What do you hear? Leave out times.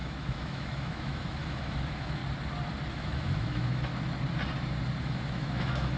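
Heavy roadwork machinery engine running steadily.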